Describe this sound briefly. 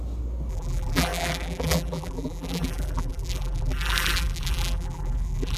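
A few soft rustles, as towels and bedding are handled, over a low steady hum.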